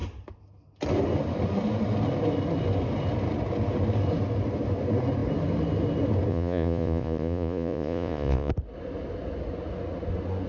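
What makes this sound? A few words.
blender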